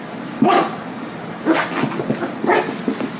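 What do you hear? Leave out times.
Miniature Pinscher barking.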